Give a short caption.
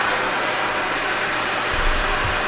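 Dyson Ball Animal upright vacuum cleaner running steadily as it is pushed over carpet: a constant rush of air with a motor whine.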